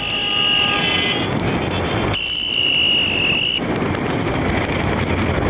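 Open-top jeep driving along a rough dirt track, a dense rumble with rattling clicks from the bumpy ground. A steady high-pitched buzz comes and goes through it, and the sound cuts out for a moment near the end.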